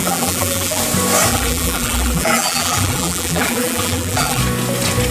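A hand masher pressing and scraping through thick onion-tomato masala in a nonstick frying pan in irregular strokes, about one a second, while the masala sizzles.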